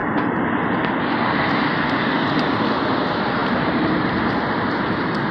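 City street traffic: cars driving through an intersection, a steady wash of engine and tyre noise that fills out a little about a second in.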